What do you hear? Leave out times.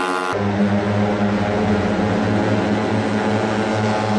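Race-tuned Vespa automatic scooters held at full throttle in a drag race, a steady high-revving engine drone.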